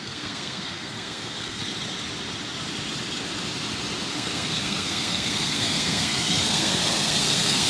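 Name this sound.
train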